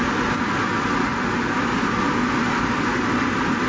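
Steam locomotive Ernest S. Marsh No. 4 venting steam: a loud, steady hiss of escaping steam.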